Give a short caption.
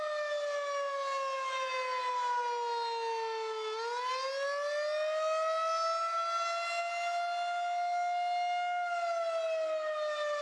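Rotating outdoor tornado warning siren sounding a drill wail.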